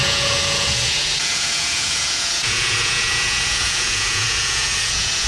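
Angle grinder with a thin cut-off disc cutting through flat steel bar: a steady grinding noise with a faint whine whose pitch shifts about two and a half seconds in. It stops suddenly near the end, followed by a few light clicks.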